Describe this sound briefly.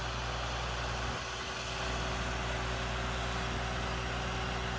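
Solis 26XL compact tractor's diesel engine running steadily under load while driving a PTO-powered flail mulcher through grass, with a steady hum from the spinning rotor.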